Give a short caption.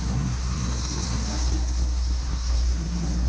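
Shelled corn pouring out of a gravity wagon's gate through a steel dump-pit grate, a steady rushing noise over a constant low machinery drone.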